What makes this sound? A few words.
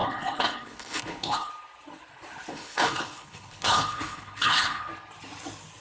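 spatula and wok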